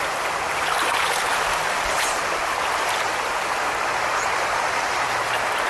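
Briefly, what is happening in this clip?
Steady rush of shallow flowing river water.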